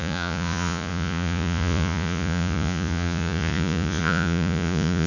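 A steady low background rumble with a faint hum, with faint voices now and then.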